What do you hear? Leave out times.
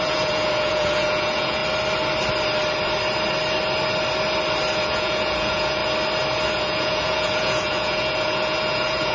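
Portable upholstery extractor (spot cleaner) running steadily with a constant whine, its nozzle sucking dirty cleaning solution out of a cloth car seat.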